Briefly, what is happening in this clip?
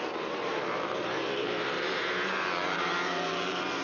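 Several small mini bike engines buzzing and revving together as the bikes race past, their pitches rising and falling as the riders open and close the throttle.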